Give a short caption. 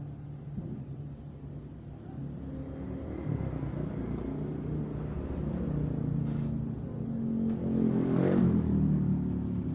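Road traffic passing close by: motorcycle and car engines rumbling past one after another, rising and fading.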